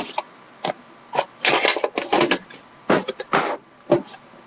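Hands opening a trading-card hobby box: an irregular string of sharp clicks, taps and short scraping rustles as the lid comes off and the inner box is lifted out. The sharpest click comes near the end.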